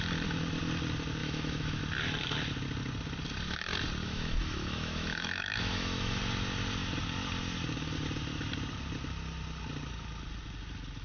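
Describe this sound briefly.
Off-road trail motorcycle engine running under changing throttle, its pitch rising and falling. Several loud clattering knocks come through over rough ground.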